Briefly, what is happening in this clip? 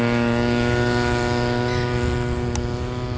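Zenoah G26 26cc single-cylinder two-stroke gas engine of an RC model Cessna, swinging a 16x8 Xoar propeller, running at full throttle through the takeoff and climb-out.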